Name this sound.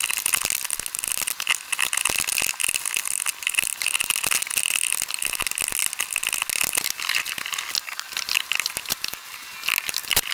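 chisel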